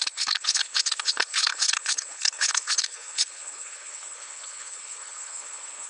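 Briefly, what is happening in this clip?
Steady high insect trill over a faint hiss like running water.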